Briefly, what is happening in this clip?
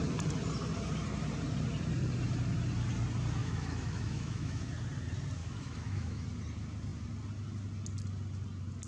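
A motor vehicle engine running steadily, a low hum that shifts in pitch a few times, with a constant noisy rush over it.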